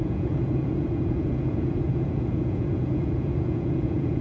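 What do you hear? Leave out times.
Cabin noise of a Boeing 737-800 in flight, heard beside the wing: the CFM56-7B engine's steady low drone mixed with rushing airflow.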